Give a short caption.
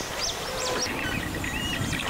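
Eurasian coot chicks peeping around a feeding adult.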